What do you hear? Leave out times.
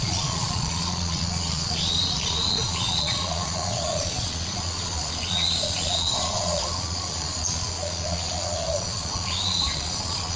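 Birds and insects calling.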